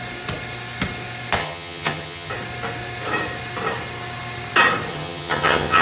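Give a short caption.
Metal knocks and clanks from a steel cattle squeeze chute holding a cow.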